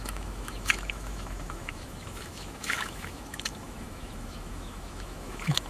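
Hands sloshing and groping through shallow muddy water, with a few short splashes and drips scattered through.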